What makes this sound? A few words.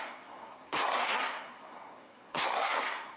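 gunshot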